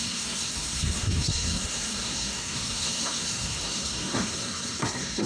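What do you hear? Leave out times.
Steam locomotive standing and hissing steadily, with a few knocks.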